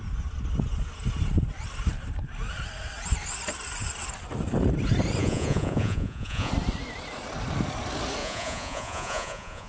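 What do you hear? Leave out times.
Brushless electric RC car motors whining as the cars drive on sand.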